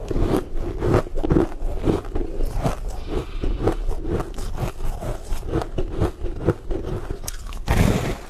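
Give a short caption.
Close-miked eating: a person biting into and chewing a soft cake with a flaky, crumbly coating, with constant fine crackling, crunching and mouth smacks.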